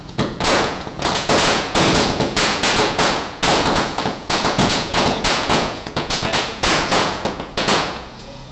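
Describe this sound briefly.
Firecrackers bursting on the ground in a rapid, almost continuous crackle of loud bangs.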